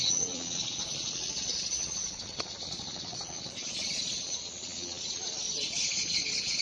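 Insects calling in a steady, high-pitched chorus that swells again about three and a half seconds in, with faint voices underneath.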